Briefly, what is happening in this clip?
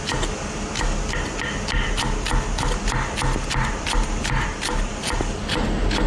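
Chef's knife finely julienning green onion on a wooden chopping board.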